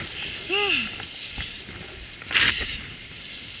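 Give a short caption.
Mountain bike rolling along a dry, leaf-covered dirt singletrack: tyres crackling over leaves and dirt, with scattered knocks and rattles from the bike over bumps and roots.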